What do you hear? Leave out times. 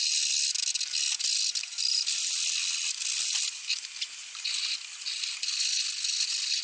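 Sandpaper rubbed by hand over a hand plane's wooden rear handle (tote).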